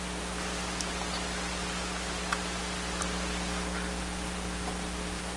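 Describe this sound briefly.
Steady hiss with an electrical hum, and a few faint, scattered clicks of a small screwdriver fitting screws into a laptop's board.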